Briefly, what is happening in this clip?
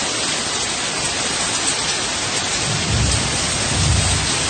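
Tropical downpour: steady, heavy rain falling on rainforest.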